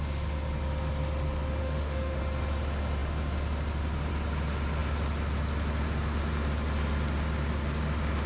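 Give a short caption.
Claas Mega Dominator 204 combine harvester running steadily under load while threshing and unloading grain, a deep constant drone.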